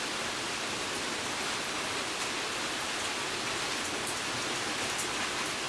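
Steady rain falling on a garden, an even hiss with a few sharper drop ticks now and then.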